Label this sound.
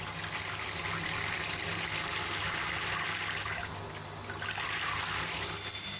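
water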